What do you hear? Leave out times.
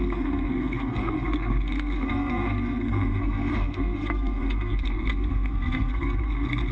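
Subaru Impreza rallycross car's turbocharged flat-four engine, heard from inside the cockpit, running hard at racing pace with its pitch rising and falling as the driver accelerates, shifts and lifts, over loud road and wind noise.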